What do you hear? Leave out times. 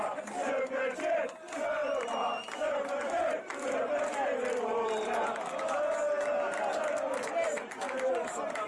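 A crowd of football spectators calling and shouting, many voices overlapping.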